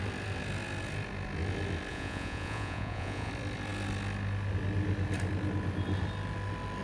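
Electric straight-knife fabric cutting machine running with a steady hum as its upright reciprocating blade cuts through a tall stack of fabric layers.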